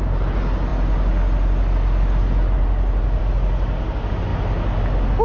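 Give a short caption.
Steady low rumble of a heavy diesel truck engine idling.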